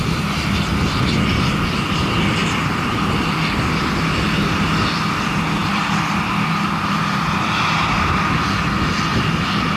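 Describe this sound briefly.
John Deere combine harvester running steadily through a wheat field: an even mechanical drone of engine and threshing machinery with a few steady tones.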